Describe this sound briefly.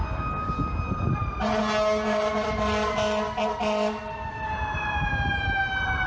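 Fire engine siren and air horn on a city street.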